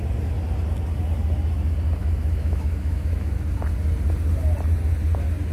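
Steady low rumble of city street ambience, with a few faint short sounds in the middle-to-late part.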